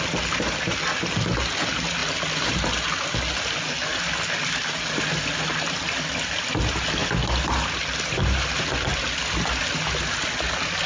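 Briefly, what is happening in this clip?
Scattered scratches and knocks of a kitten pawing and clawing at a cardboard box.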